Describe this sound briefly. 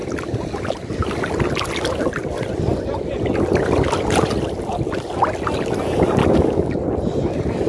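Shallow seawater sloshing and splashing as someone wades through it, with wind on the microphone.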